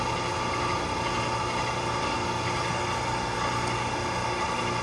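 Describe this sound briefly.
Steady machinery hum with several steady tones layered over it, holding an even level throughout.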